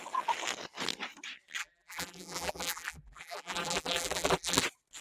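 Microphone handling noise: fingers rubbing and fiddling with the microphone up close, giving irregular scraping and crackling rubs with a short pause partway through.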